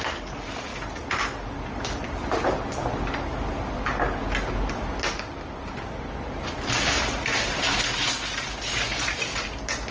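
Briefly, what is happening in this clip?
Plastic LEGO bricks clicking and clattering as they are picked through in a zip-lock plastic bag and pressed onto a baseplate.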